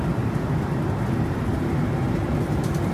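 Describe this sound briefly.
Steady cabin noise inside a Boeing 737-800 in flight: a continuous rumble of the CFM56-7B engines and airflow, heaviest in the low end.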